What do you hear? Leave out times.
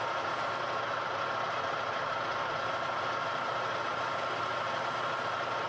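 Workshop machine tool starting up.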